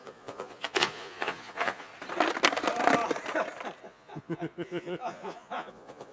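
Skateboard deck and wheels clacking and slamming on stone pavers and a wooden ledge in a string of sharp knocks, loudest about a half to three and a half seconds in, as a darkslide attempt fails and the skater crashes onto the ledge. A person's voice follows near the end.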